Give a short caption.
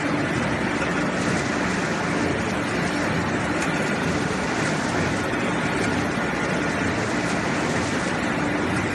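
A line of vertical ring-die pellet mills running together with their belt conveyor during pellet production. A steady, loud machine drone with a low hum and a thin high whine in it.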